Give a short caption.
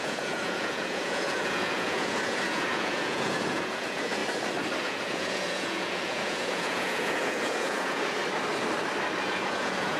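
Freight train.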